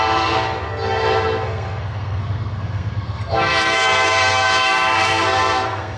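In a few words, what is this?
train horn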